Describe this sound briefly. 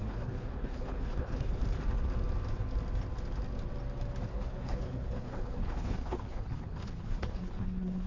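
Subaru Sambar kei truck's engine and road noise heard from inside the cab while driving.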